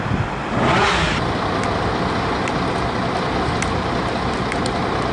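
Steady low rumble of road traffic, with a brief swish of noise about half a second in and a few faint clicks.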